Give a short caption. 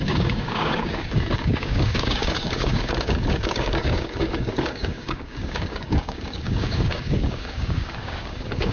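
Downhill mountain bike ridden fast down a leaf-covered dirt trail: tyres rumbling over dirt and dry leaves, and the bike rattling and knocking over bumps, with wind rushing on the microphone.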